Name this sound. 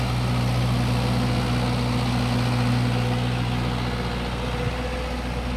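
tractor engine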